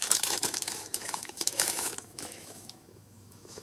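Foil Pokémon trading-card booster pack wrapper crinkling as it is torn open. The crackle is dense over the first two seconds and dies down after.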